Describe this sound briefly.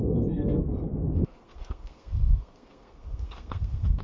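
Low, fluctuating rumble of wind and handling noise on the camera microphone while walking across snow.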